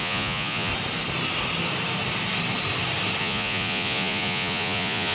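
Electric angle grinder fitted with a wire cup brush, running steadily and scrubbing across a natural stone floor with a constant whine and rushing hiss as it strips old paint stains off the stone.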